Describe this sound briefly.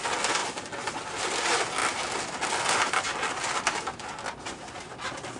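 Latex twisting balloons rubbing and squeaking against each other as a balloon sculpture is handled and a loose end is tucked into the twists.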